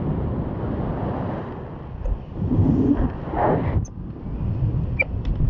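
Wind buffeting an action camera's microphone in paragliding flight: a low rushing rumble that swells and drops in gusts.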